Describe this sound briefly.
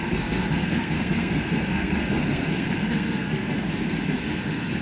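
Freight train wagons passing at high speed, a steady rumble of wheels clattering on the rails.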